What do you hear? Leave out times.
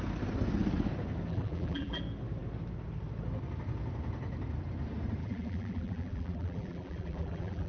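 Roadside traffic: a steady bed of engine and road noise.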